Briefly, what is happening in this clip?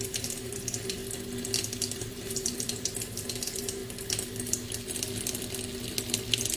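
Kitchen mixer tap running a thin stream into a stainless steel sink: a steady splashing with many small irregular spatters, over a faint low steady hum.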